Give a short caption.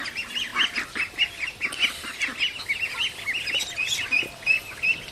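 A flock of month-old Magpie ducklings peeping, many short high calls overlapping without pause.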